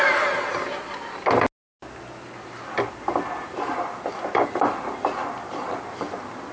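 Kenwood electric hand mixer winding down, its whine falling in pitch and fading, then a sharp knock. After a short break, a silicone spatula scrapes and taps against the glass mixing bowl, with several light knocks.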